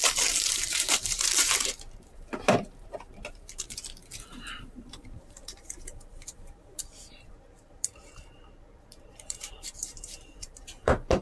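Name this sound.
plastic card holder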